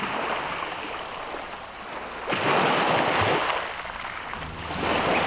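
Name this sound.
waves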